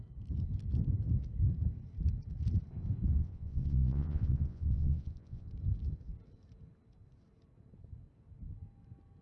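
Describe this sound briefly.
Wind buffeting an outdoor microphone.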